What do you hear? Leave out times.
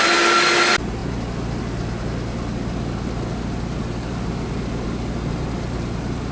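LG ceiling cassette air conditioner indoor unit running, a loud steady rush of fan airflow with a faint whine.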